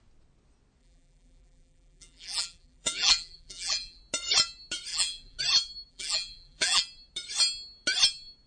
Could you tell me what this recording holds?
Sharpening a knife
Recorded with zoom H4N
sharpening, blade, kitchen